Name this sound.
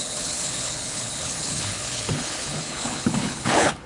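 mortar hoe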